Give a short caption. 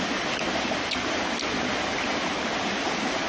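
Steady rushing outdoor background noise, like running water.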